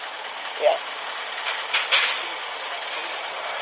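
Steady outdoor background hiss with a brief spoken "yeah" about a second in and a short faint sound about two seconds in.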